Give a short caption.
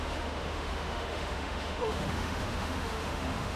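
Steady rushing noise of a wide expanse of floodwater, with a low rumble of wind on the microphone.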